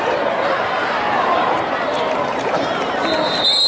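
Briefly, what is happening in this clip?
Stadium crowd noise with indistinct voices during a football play.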